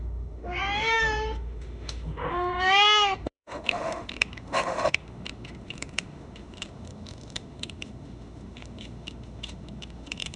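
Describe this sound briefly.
Kitten and cat meowing.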